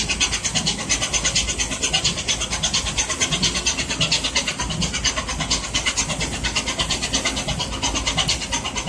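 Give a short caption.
A cargo ship's diesel engine running steadily as the ship pulls away under power, with a fast, even clatter over a low hum.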